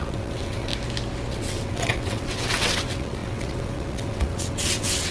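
Hands rubbing and pressing on an EPP foam wing as a glued plywood brace is pushed into its slot: a few soft rubbing swishes, the strongest around the middle and again near the end.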